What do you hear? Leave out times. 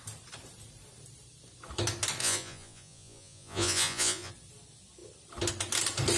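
Honda TMX 125 Alpha's single-cylinder four-stroke engine being kick-started: two short tries that fire briefly and die.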